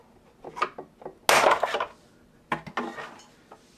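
Plastic back panel of a SentrySafe door being pulled off: its retaining clips snapping loose and hard plastic clattering against the door, a few sharp clicks with the loudest snap and scrape about one and a half seconds in.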